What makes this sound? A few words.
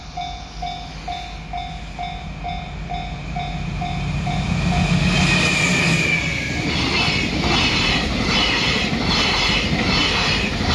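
freight train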